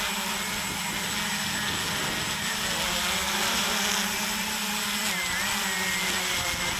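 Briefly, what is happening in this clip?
Walkera QR X350 quadcopter's four electric motors and propellers buzzing, heard up close through the onboard GoPro over a steady rushing noise.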